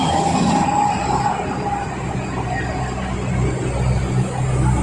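Heavy diesel engine of a container reach stacker running steadily under load as it hoists another reach stacker off a trailer, with a whine that fades out about one and a half seconds in.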